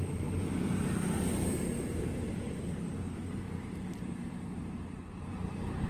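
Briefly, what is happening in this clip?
A train running past.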